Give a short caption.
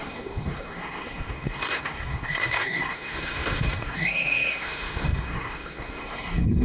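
Riverbank wildlife ambience.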